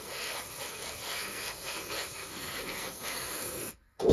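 Airbrush spraying thinned acrylic paint at about 25 psi: a steady hiss. Near the end it cuts out for a moment and the air compressor kicks in, a much louder steady hum.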